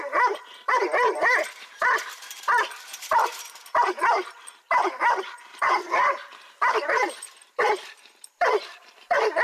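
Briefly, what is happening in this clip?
Coonhound barking and bawling over and over in quick bursts, excited and nearly nonstop during coon-play training at a raccoon behind the fence.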